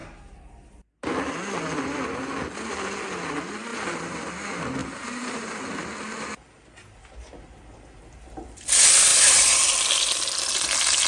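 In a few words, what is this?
blender, sizzling sauce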